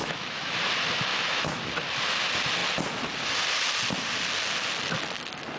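Aerial firework shells bursting: several sharp bangs, about one a second, over a steady dense hiss that swells and fades.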